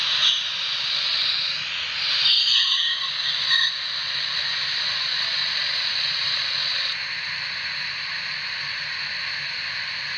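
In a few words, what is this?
static noise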